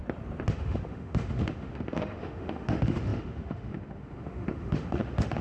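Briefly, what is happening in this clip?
Aerial fireworks display.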